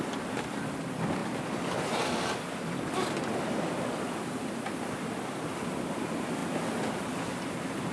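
Rough sea rushing past a sailing yacht under way, with strong wind, a steady loud wash that surges in two stronger bursts around one and a half and two and a half seconds in. It breaks off sharply just before the end.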